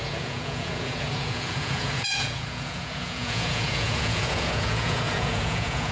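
A vehicle horn gives one short beep about two seconds in, then passing-traffic noise swells and fades as a vehicle goes by.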